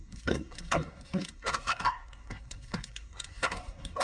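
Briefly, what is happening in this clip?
A trials bike hopping along narrow wooden rails.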